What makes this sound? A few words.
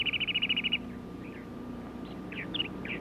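songbird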